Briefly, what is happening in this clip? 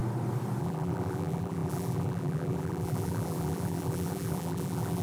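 Pressure washer running steadily: a constant droning hum with the hiss of the water spray.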